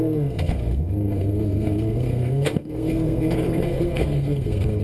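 Subaru rally car's flat-four engine heard from inside the cabin at speed: the engine note drops early on lift-off, then climbs again under power. A sharp crack with a brief dip in level comes about two and a half seconds in, and the engine pulls on afterwards.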